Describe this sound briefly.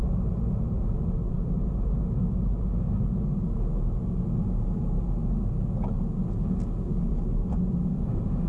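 Steady rumble of a car driving along a road, tyre and engine noise heard from inside the cabin, low and muffled.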